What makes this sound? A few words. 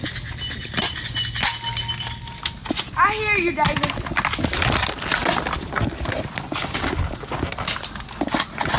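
airsoft gun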